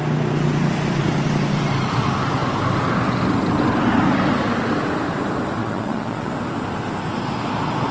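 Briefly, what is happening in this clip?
Road traffic going by.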